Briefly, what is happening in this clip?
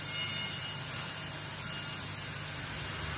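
Z1390 CO2 laser cutting machine running while it cuts acrylic sheet. A steady machine hum and hiss runs under a pitched whine from the moving cutting head's drive motors, and that whine pulses quickly for a while.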